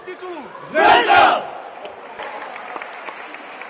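A team of men shouting together in one loud, brief cheer about a second in, breaking a hands-in huddle; then hall chatter with a few sharp slaps of hands.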